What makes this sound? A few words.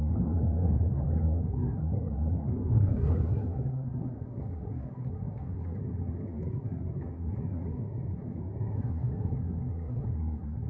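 car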